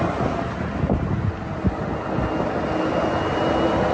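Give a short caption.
Diesel engine of a truck-mounted boom crane running as the heavy truck drives over gravel: a steady, noisy drone.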